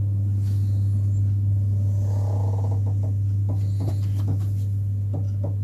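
A steady low hum comes on suddenly and holds at an even pitch, with a few faint clicks and knocks over it.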